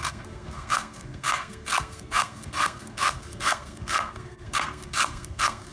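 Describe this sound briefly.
Kitchen knife thinly slicing lemongrass stalks on a bamboo cutting board.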